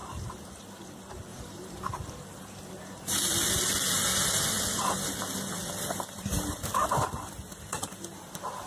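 Paneer pieces frying in a miniature pan sizzle up suddenly about two and a half seconds in as more fat is spooned in, then slowly die down; a few light clicks near the end.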